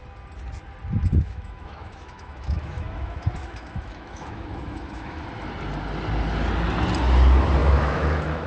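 A motor vehicle driving past on the street, its engine rumble and tyre noise swelling to a peak near the end. A couple of dull thumps about half a second in.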